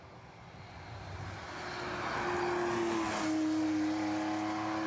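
Classic Porsche 911 rally car's air-cooled flat-six passing at speed: a rush of engine and road noise swells as it approaches. A strong engine note comes in about halfway through, drops in pitch as the car goes by, then holds steady.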